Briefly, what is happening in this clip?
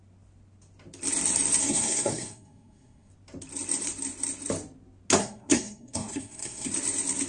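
Industrial straight-stitch sewing machine stitching in three short runs.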